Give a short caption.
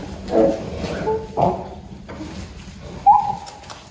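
Several short whining, whimpering cries, some falling in pitch, from the needy young one who broke into the talk.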